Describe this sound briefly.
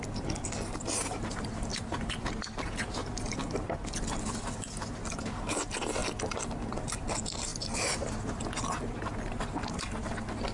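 Close-up biting and chewing of braised cow intestine, with many short mouth clicks, over a steady low hum.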